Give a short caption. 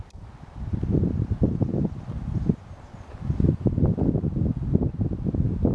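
Wind buffeting the microphone in gusts, a low rumble that comes and goes.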